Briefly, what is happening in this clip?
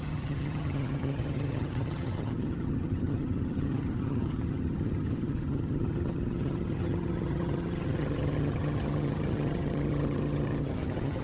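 Motorcycle engine running under way.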